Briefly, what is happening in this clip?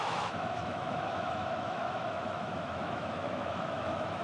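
Steady stadium ambience from a football broadcast, an even rushing noise.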